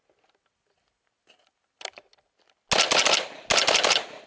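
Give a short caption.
AR-15 rifle firing, heard from a camera mounted on the rifle itself.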